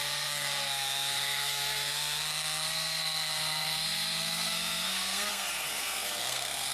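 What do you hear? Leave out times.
Two-stroke chainsaws at high revs carving into wooden logs, the engine pitch sagging and recovering again and again as the chain takes load in the wood.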